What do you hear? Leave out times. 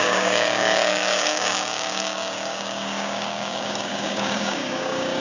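Two drag-racing cars at full throttle, accelerating hard away down the quarter-mile.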